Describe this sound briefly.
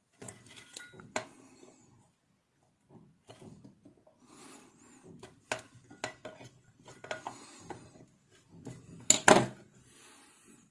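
Needle-nose pliers working the leads of power transistors on an aluminium heatsink: a run of small irregular metallic clicks and scrapes.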